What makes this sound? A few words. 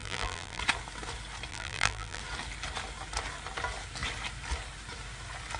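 fried fish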